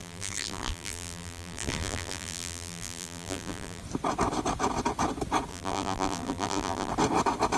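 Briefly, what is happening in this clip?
Felt-tip marker scribbling on paper in quick back-and-forth colouring strokes, in two bouts.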